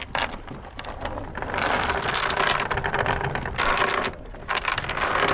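Metal anchor chain rattling and clinking as it is handled by hand over a boat's bow, with denser spells of rattling about one and a half and three and a half seconds in.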